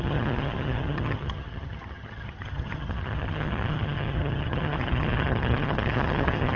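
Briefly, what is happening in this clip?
Mountain bike riding fast down rocky dirt singletrack: wind buffeting a helmet-mounted camera's microphone over tyre noise and bike rattle, with scattered sharp knocks as the wheels hit rocks.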